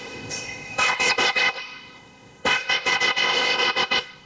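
Newly installed PIAA motorcycle horn being tested. It sounds in a burst of about five quick toots, then after a short pause a second run of toots with one held blast of nearly a second.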